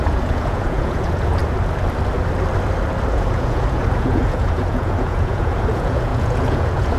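Stream water flowing, a steady, even noise.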